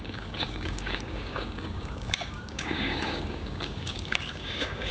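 A person chewing a mouthful of potato and cauliflower curry with rice, with many small wet mouth clicks and smacks.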